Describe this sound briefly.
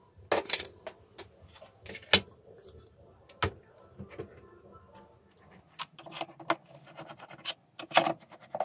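Scattered clicks, taps and light scraping as a square computer fan and a plastic louvred vent-flap frame are handled and set together on a table.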